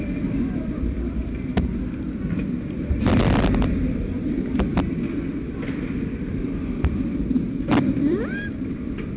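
Steady low rumbling static from a helmet-mounted camera's microphone, broken by scattered knocks and a short scraping rustle about three seconds in as the helmet moves about. Near the end comes a brief rising tone.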